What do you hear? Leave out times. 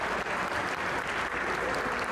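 Spectators clapping steadily after the referees award a point.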